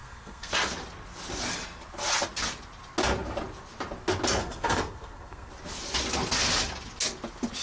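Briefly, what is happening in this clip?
Irregular knocks and clunks of objects being handled and set down, about a dozen in all.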